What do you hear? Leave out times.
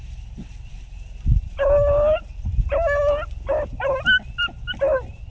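Beagles baying on a rabbit's trail: a run of short, irregular yelping calls, sometimes overlapping.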